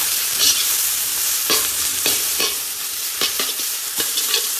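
Egg, peas, carrots and onion sizzling in a hot wok, with a steady hiss. A spatula scrapes and knocks against the pan every half second or so, breaking up the scrambled egg.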